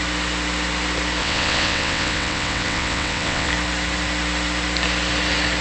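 Steady faint hiss with a low electrical hum underneath: the background noise of the audio line.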